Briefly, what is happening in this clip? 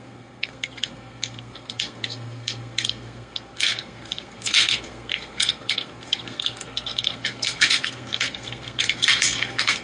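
Hard plastic parts of a Transformers Weaponizer Optimus Prime action figure clicking and clacking as they are handled, a dense run of irregular sharp clicks.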